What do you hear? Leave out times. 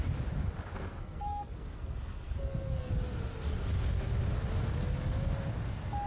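Wind rushing over the microphone of a paraglider in flight, swelling and easing in gusts.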